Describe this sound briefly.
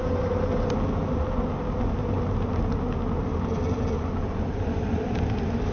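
Riding noise from a Lectric XP Lite e-bike: a steady whine from its rear hub motor over a low rumble of wind on the microphone and tyres on the pavement.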